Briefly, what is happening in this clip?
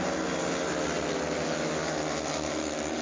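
Several speedway motorcycles racing, their 500cc single-cylinder methanol engines running hard with notes overlapping.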